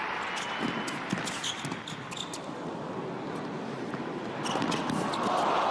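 Tennis ball being struck by rackets and bouncing on an indoor hard court during a rally, a series of sharp pocks and knocks. Crowd noise swells near the end.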